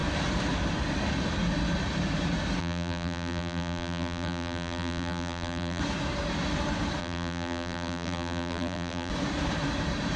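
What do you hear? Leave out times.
Union Pacific freight locomotive's horn sounding for the grade crossing: two short breaks.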